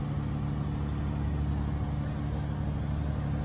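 Fishing boat's engine running at a steady speed, an even low drone.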